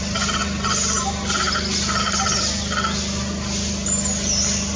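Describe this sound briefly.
Outdoor animal sounds.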